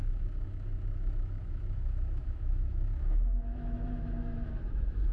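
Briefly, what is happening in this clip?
Cab noise of a 2002 Land Rover Defender 90 on the move, its Td5 five-cylinder turbodiesel running with a steady low drone under road rumble.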